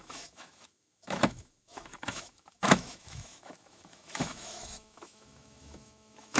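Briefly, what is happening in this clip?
Cardboard firework boxes and plastic packaging being handled: irregular rustling, scraping and knocking as items are picked up and set down.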